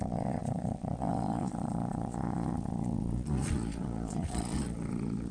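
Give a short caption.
A kitten purring steadily and close to the microphone.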